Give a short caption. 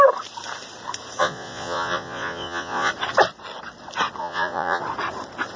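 Hunting dog giving short, excited barks and yelps.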